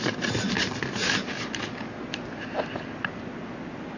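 Handling noise from a hand-held camera being carried into a room: light rustling and small clicks, with one sharp click about three seconds in, then only a low room hiss.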